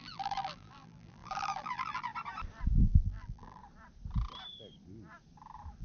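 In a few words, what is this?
geese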